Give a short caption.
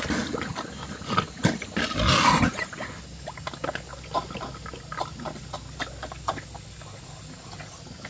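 Farm animals being cared for.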